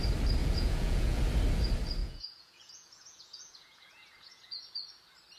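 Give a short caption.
Outdoor ambience: a loud, low, steady rumble with birds chirping in short repeated pairs.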